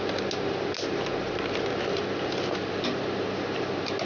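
Small screwdriver and screw clicking and scraping against a plastic siren casing as the screw is worked into its hole, with a sharp click about a second in and a few quick clicks near the end, over a faint steady hum.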